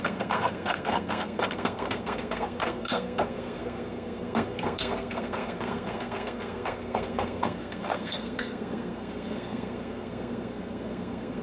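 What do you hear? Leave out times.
Wire whisk clicking and scraping rapidly against a stainless steel bowl as thick, boiled-down maple syrup, cooled to 175 degrees, is beaten until it lightens for maple candy.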